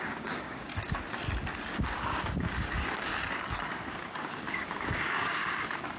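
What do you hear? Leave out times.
Ice hockey skate blades scraping and carving on outdoor rink ice, with a few sharp knocks of hockey sticks on a puck.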